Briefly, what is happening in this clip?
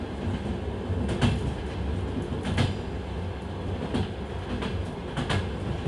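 Train running along the track: a steady rumble of wheels on rails.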